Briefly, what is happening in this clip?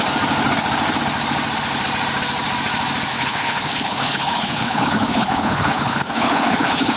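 Homemade table circular saw driven by a single-cylinder diesel engine running steadily while lamtoro (leucaena) wood is ripped into boards. The blade's cutting hiss rises and falls over the engine as each board is pushed through.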